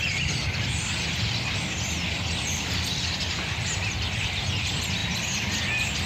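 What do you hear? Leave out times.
A large flock of birds chirping and calling together from the treetops, a dense, continuous chatter of many overlapping small calls, over a steady low background hum.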